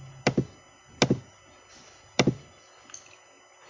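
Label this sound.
handling taps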